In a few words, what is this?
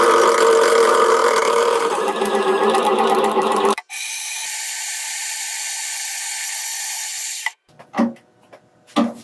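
milling machine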